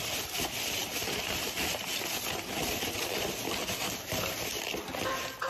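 Hands rummaging for paper napkins: a rapid, irregular run of rustles, crackles and small knocks.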